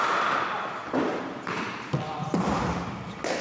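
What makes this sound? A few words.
cricket ball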